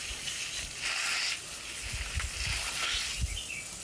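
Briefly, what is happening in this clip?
Water running from a garden hose: a steady hiss with splashing as wild boar intestines are flushed clean, swelling now and then.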